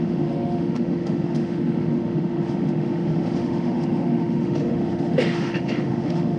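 Steady drone of an airliner cabin while the aircraft taxis, with a constant hum tone running through it. Faint passenger voices can be heard, and there is a brief clatter about five and a half seconds in.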